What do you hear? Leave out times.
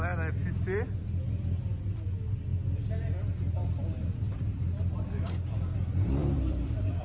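Naturally aspirated four-cylinder engine of a Fiat Uno 1.6R, built with a Bravo 288 camshaft and FuelTech injection, idling loudly with several quick throttle blips.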